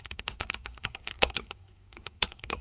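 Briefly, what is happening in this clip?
Keychron K8 Pro mechanical keyboard with Gateron G Pro Red linear switches and PBT double-shot keycaps, typed on at a brisk steady pace: a dense run of key clacks broken by a few short pauses.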